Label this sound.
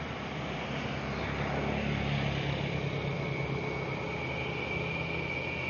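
truck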